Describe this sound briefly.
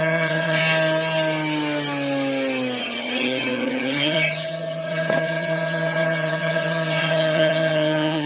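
Table saw running with a steady whine while ripping wood boards.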